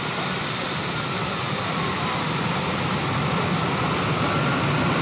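Jet engine of the Aftershock jet-powered fire truck running loud and steady at high power, shooting flames from its exhaust, with a thin high whine over the noise.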